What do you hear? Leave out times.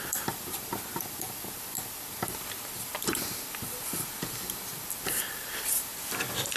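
Scattered light clicks and ticks from hands and a thread bobbin working at a fly-tying vise, wrapping thread over a rabbit-fur collar on the hook.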